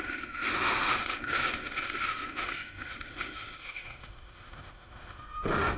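Paper crinkling and rustling as it is crumpled and stuffed into the end of a PVC electrical conduit pipe. A single sharp knock near the end.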